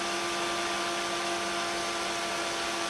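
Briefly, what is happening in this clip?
Turbomolecular pump running after its hall-sensor repair: a faint, steady hum made of several fixed tones over a light hiss, with no change in pitch.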